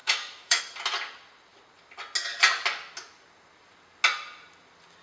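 A run of sharp metallic clinks and clatters, about eight of them with several close together around the middle, as a castor wheel and its nuts and bolts are handled against a welded steel tubular cart frame.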